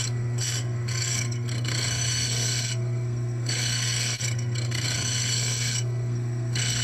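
Simington 451c chain grinder sharpening a chainsaw cutter tooth. Its motor hums steadily while the wheel grinds the tooth in repeated passes, each a fraction of a second to about a second long, with the longest passes in the middle of the stretch.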